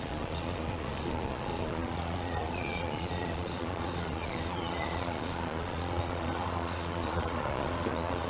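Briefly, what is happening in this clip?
Common starling chicks in a nest under the roof eaves screeching for food: a long run of short, high-pitched calls repeated rapidly over a steady background noise. It is begging set off by a parent bird landing at the nest with food.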